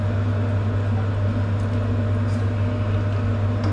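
A steady low electrical hum, with a couple of faint light taps from a wooden spatula working food in a stainless steel pot of stew.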